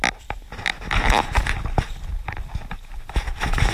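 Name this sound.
footsteps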